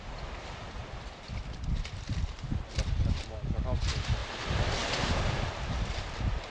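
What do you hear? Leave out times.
Wind buffeting the microphone over the sound of surf on a shingle beach.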